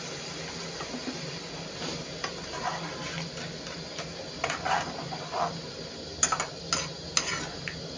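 Metal spatula stirring curry in a metal kadai: faint, scattered clicks and scrapes of the utensil against the pan, the sharpest few clicks near the end.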